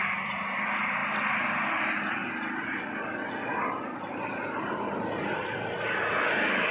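Maruti Suzuki Baleno hatchback's engine running at high revs as the car climbs a steep sand dune, growing louder as it nears the crest, with a fluttering surge near the end.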